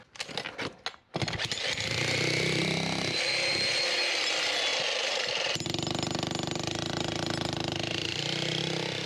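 Electric demolition breaker (corded jackhammer) with a chisel bit hammering into thick concrete, running continuously from about a second in, after a few separate knocks at the start.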